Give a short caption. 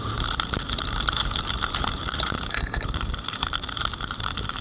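A car driving through heavy rain on a wet road. Steady noise of rain, tyre spray and wind buffeting the microphone, with a low engine and road rumble underneath.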